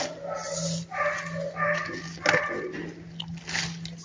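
Dogs whining and barking in shelter kennels in a series of short pitched calls, over a steady low hum.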